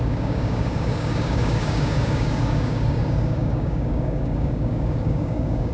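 Steady low rumble of a car's engine and tyres heard from inside the cabin while driving on a wet road, with a soft hiss that swells and fades about halfway through.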